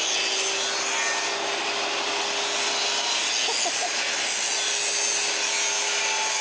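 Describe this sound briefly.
Angle grinder grinding steel on a tractor wheel rim, running steadily with a constant motor tone under the grinding noise. The rim's loosened bolt area has been re-welded and is being ground down.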